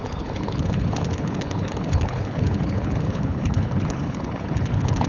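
Bicycle freewheel ticking rapidly while coasting, over a low rumble of tyres and wind on a brick-paved street.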